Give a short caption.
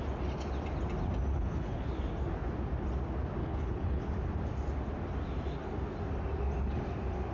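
Steady low rumble of motorway traffic overhead.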